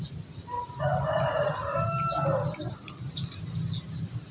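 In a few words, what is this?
rooster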